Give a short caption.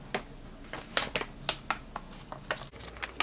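Paper rustling and crinkling in short, irregular crackles as a booklet's pages are flipped and a folded, glossy paper sheet is unfolded.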